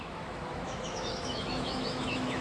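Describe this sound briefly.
Street traffic noise with birds chirping, and a double-decker bus's engine running as the bus drives past.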